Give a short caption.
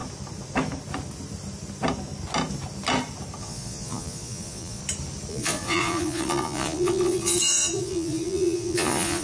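Metal tongs clicking and clinking against an iron tawa as a chapati is turned, a dozen or so sharp clicks, over a steady hiss.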